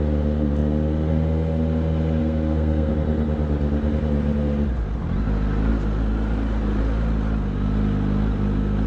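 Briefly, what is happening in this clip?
Kawasaki Z900's inline-four engine with an aftermarket exhaust, ridden at low speed and heard from the rider's seat.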